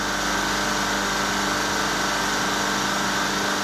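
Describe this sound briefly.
Sabroe SMC 108L eight-cylinder reciprocating ammonia compressor running under load at 75% capacity, coupled to its 110 kW electric motor: a loud, steady mechanical running sound with a constant hum.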